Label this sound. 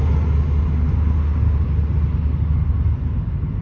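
car engine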